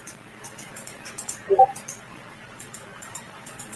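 Irregular computer mouse clicks as stitch points are placed while digitizing an embroidery design, over a faint steady hum. A brief louder pitched sound comes a little under two seconds in.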